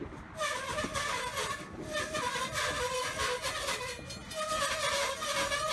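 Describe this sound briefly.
Covered hopper cars of a slow freight train rolling past.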